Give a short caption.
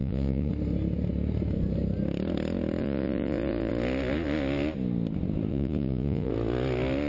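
Bucci Moto Daytona 190 pit bike's single-cylinder four-stroke engine revving hard and dropping back again and again as it is ridden round a motocross track, heard from a camera on the rider's helmet.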